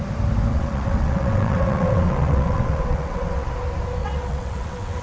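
A motor vehicle going by, a steady droning hum over a low rumble that fades near the end.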